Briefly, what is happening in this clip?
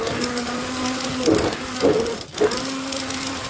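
Hand-held stick blender running in a pot of lentil soup, pureeing it smooth.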